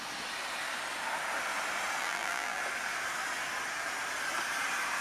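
Steam hissing steadily from Kitson & Co 0-6-0T tank locomotive A.No.5 while it is in steam for its boiler steam test, growing slightly louder.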